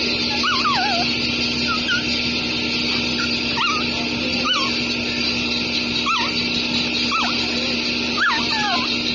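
Newborn puppies, six days old, whimpering with short, high squeaks while they nurse. About ten brief cries rise and fall in pitch, scattered through the stretch, and the loudest come about four and a half seconds in and near the end.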